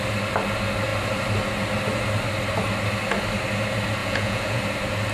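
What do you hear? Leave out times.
Tomato and squid sauce simmering in a non-stick frying pan while it is stirred with a wooden spatula, with a few faint taps of the spatula against the pan, over a steady hum and hiss.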